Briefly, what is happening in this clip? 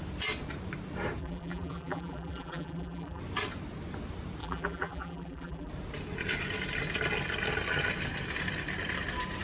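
Kitchen sounds of food being plated: scattered sharp clicks and taps of a spoon on a ceramic plate.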